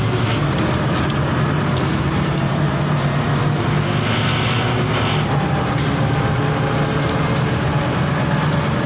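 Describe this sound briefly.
Scania CityWide LF 18 articulated city bus with a compressed-natural-gas engine, heard from a passenger seat while under way: a steady low engine and road drone, with whining tones that slowly rise and fall in pitch as the bus speeds up and slows.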